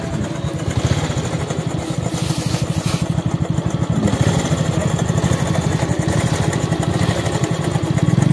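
Bajaj Pulsar motorcycle's single-cylinder engine idling with an even, pulsing beat. About eight seconds in it revs up a little and holds the higher, louder note.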